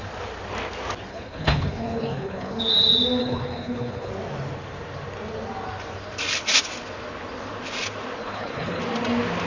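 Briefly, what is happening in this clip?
Outdoor street ambience with the distant murmur of spectators' voices over a steady low rumble.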